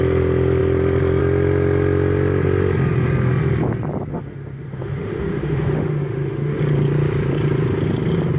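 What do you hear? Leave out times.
Yamaha 50 cc youth dirt bike engine running under throttle.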